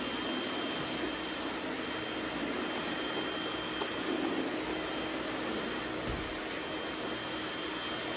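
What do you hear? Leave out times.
Several robot vacuums, among them an iRobot Roomba, running together as they sweep a bare concrete floor: a steady whir of motors and brushes with a thin high whine.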